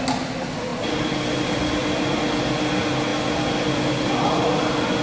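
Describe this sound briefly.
Metal lathe running with a steady hum and a thin high whine.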